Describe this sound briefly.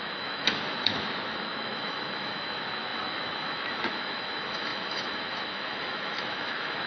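Small wire butt welding machine humming steadily, with a few sharp metallic clicks from its clamps and lever as wire is set and welded.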